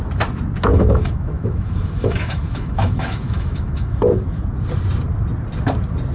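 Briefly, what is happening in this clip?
Wooden 2x12 lumber being handled and set in place: scattered light knocks and clicks.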